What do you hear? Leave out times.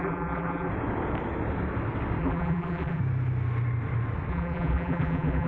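Steady street traffic and engine noise.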